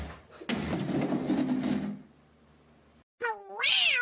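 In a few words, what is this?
cat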